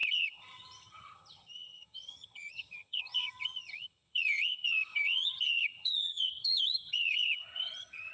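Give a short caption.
Oriental magpie-robin singing.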